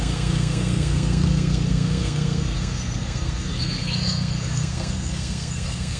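Outdoor ambience: a steady low rumble, with a few short, high bird chirps about halfway through.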